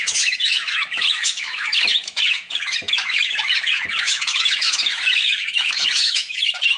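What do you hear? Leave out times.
A flock of pet budgerigars chattering together, a continuous mix of high chirps, warbles and squawks. It opens with a fast, even run of clicking calls, thins out briefly.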